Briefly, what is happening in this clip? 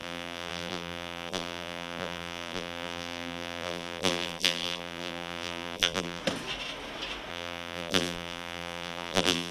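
Scattered sharp slaps and thuds of martial-arts sparring, from kicks and punches landing, feet slapping the floor and uniforms snapping, coming singly and in quick clusters over a steady hiss.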